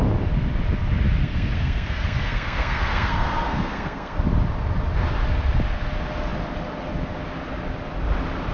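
Harley-Davidson Panhead V-twin motorcycle running through its replacement muffler, with wind buffeting the microphone; the level dips briefly about halfway through.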